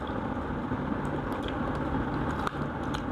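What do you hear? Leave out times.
Eating by hand at a table: fingers mixing rice on ceramic plates and scattered small clicks and scrapes of spoons against dishes, over a steady background hum.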